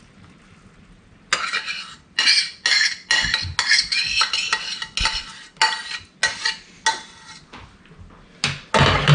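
Metal spoon scraping thick hoisin dipping sauce out of a stainless steel skillet into a small bowl: a run of scrapes and clinks with a metallic ring, starting about one and a half seconds in, with a louder clatter near the end.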